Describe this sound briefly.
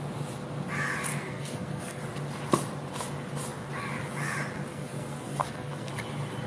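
A few short animal calls, like a bird cawing, over a steady low hum, with several sharp knocks or taps.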